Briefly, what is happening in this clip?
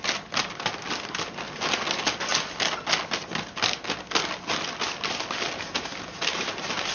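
Shoji paper of a paper lamp shade rustling and crinkling as hands work it and press it flat.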